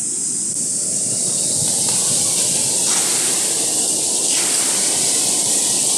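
Steady high-pitched hiss with no speech, and a single small click about a second in.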